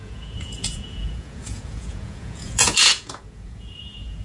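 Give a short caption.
Small hard clicks and taps from handling the opened plastic utility lighter, its casing half and metal tweezers.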